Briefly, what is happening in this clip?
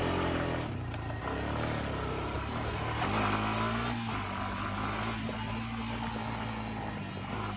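Honda Recon utility ATV's single-cylinder four-stroke engine running under a rider, its pitch rising and falling several times as the throttle is opened and let off.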